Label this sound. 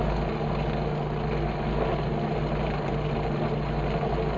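food processor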